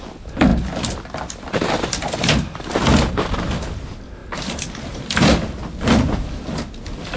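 Pine branches crackling and rustling as they are trampled down in a pickup truck bed, with irregular heavy thumps from boots landing on the load and the truck bed.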